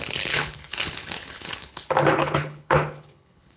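A deck of tarot cards being riffle-shuffled by hand: a flurry of fluttering cards for about two seconds, then two shorter bursts as the deck is pushed back together, dying away near the end.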